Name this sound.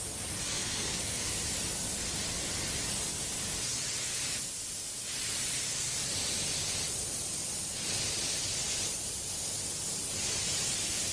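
paint sprayer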